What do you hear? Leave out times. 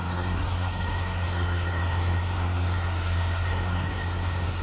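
Tractor's diesel engine running steadily under load, pulling a rotavator through soil in a low gear.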